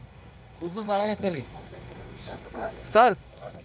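Men's voices calling out in short bursts, with one brief loud shout about three seconds in, over a steady low hum.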